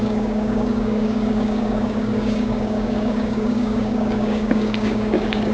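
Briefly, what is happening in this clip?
Steady low motor hum from a baby's Rock 'n Play rocking sleeper, with a few faint clicks as a leather tote is handled.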